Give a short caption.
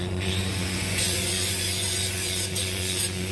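A machine running steadily, with a constant hum under a high hiss.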